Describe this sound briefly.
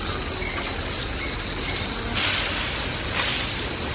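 Tropical forest ambience: a steady high-pitched insect drone.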